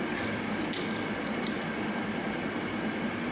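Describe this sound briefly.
Light, sharp clicks and taps from a rose-ringed (Indian ringneck) parakeet's beak and feet on its perch.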